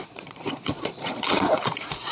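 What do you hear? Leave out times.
Scissors cutting through packing tape on a cardboard box, with tape tearing and cardboard scraping and crinkling as the box flaps are pulled open.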